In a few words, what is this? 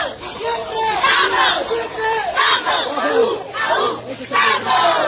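group shouting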